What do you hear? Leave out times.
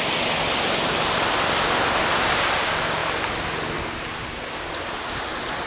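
Ocean surf breaking on the beach.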